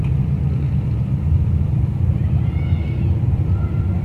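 A steady low rumble, with a faint high-pitched call about three seconds in.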